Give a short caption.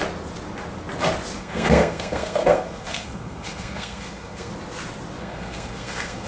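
Irregular handling knocks and rubber rubbing as a scooter tire and inner tube are worked together by hand.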